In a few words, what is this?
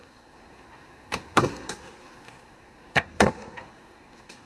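longbow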